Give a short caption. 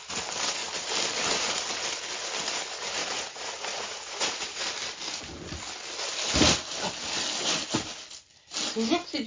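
Plastic-sleeved cross-stitch kits rustling and crinkling as they are handled and filed into a plastic storage box.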